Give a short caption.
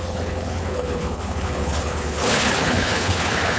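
ASV RT-120 compact track loader running a Fecon Bullhog forestry mulcher: the diesel engine and spinning mulcher drum drone steadily. Several times the sound swells into a rougher grinding as the drum chews into brush and vines.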